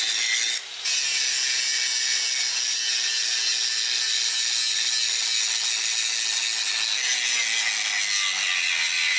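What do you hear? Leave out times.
Electric angle grinder with an abrasive disc grinding the steel of a forged kukri blade, a steady high hiss of metal being ground, broken off briefly a few times.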